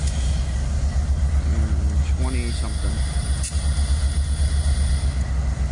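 Low, steady rumble of Canadian Pacific EMD diesel-electric locomotives idling in the yard. A faint high whine sits over it in the middle of the stretch.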